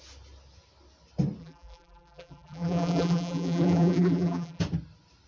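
A knock, then about two seconds of scraping as a stack of cardboard sheets on a board is slid into storage, ending with a sharp knock.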